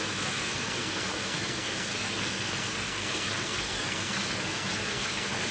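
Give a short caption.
Steady, even rush of water pouring from a stainless steel cascade waterfall outlet and splashing below.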